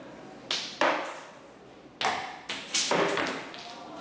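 A quick run of about five sharp swishing noises, each starting suddenly and fading within about half a second.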